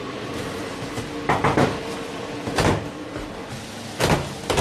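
A few sharp knocks and clatters, like things being handled or a door or cupboard closing, over a steady hum; the knocks come in small clusters about one and a half, three and four and a half seconds in.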